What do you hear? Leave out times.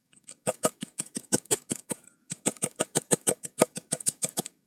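Large knife blade shaving a wooden stick to a point: quick runs of short, sharp scraping cuts with brief pauses between runs.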